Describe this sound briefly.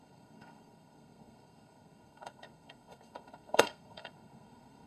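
Small plastic toy kitchen pieces and a miniature cardboard milk carton being handled: scattered light clicks, taps and scrapes.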